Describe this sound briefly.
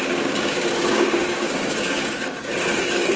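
A string binder winding thread around taped, freshly rough-bevelled bamboo rod strips to bind them for heat treating: a steady mechanical whirr of its gears and pulleys.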